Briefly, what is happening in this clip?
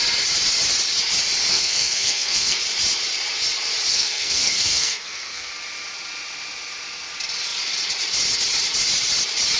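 Belt grinder grinding a steel knife blade against its contact wheel: a harsh hissing rasp in long passes.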